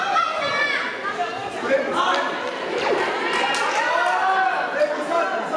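Several people talking and calling out at once in a large hall, the voices overlapping into indistinct chatter, with a few sharp knocks about halfway through.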